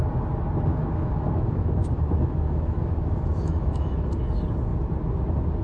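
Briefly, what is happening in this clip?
Steady low rumble of a moving car heard from inside the cabin, road and engine noise, with a few faint clicks scattered through it.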